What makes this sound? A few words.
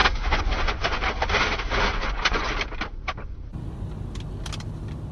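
car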